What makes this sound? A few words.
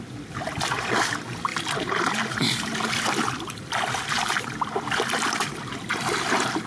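wading water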